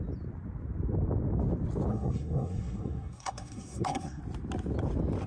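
Wind buffeting the microphone in an uneven low rumble, with two short clicks a little after three and a half seconds in as a stainless steel flask and its cup are handled.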